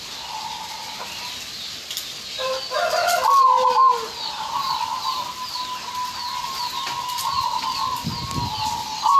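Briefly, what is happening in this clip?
Zebra dove (perkutut) cooing.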